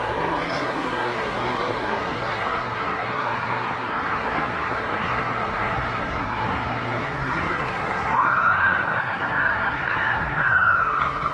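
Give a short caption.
Steady roar of road traffic and rail noise.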